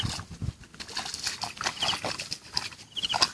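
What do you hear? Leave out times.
Footsteps wading and splashing through shallow muddy paddy water.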